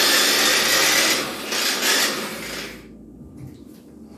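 Small electric food chopper running in two pulses, grinding cilantro and garlic, then stopping about three seconds in.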